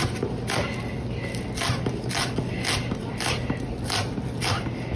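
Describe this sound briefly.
Chef's knife slicing scallions on a plastic cutting board.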